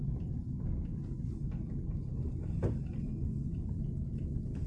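A car driving along a forest road, heard from inside the cabin: a steady low rumble of engine and tyres. One short sharp sound comes about three seconds in.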